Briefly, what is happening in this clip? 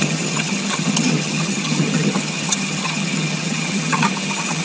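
Tin of stewed meat being opened with a hand can opener: scattered, irregular metal clicks and scrapes over a steady low background noise.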